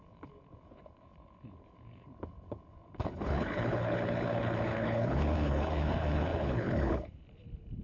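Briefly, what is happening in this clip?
A model airplane's small glow engine is started: a few light ticks.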